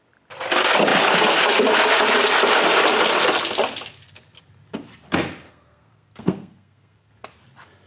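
Loose ice cubes clattering in a plastic cooler for about three seconds, then a few separate knocks.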